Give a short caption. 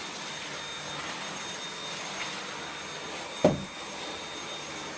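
Dyson V8 cordless stick vacuum running steadily with its soft-roller hard-floor head on laminate, a constant motor whine.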